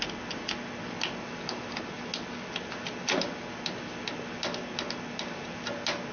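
Irregular sharp clicks and ticks of a Phillips screwdriver turning a screw that fastens a reflector bracket to a wire basket, with a few louder knocks among them.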